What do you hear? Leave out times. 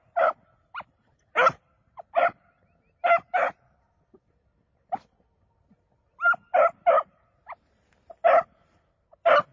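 Beagle pups giving tongue on a rabbit's scent trail.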